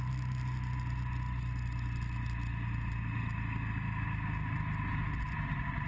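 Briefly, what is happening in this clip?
Motorcycle engine running steadily at cruising speed, its note drifting only a little in pitch, with wind and road noise.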